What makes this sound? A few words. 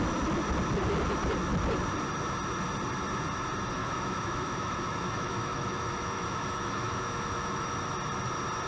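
ducted fan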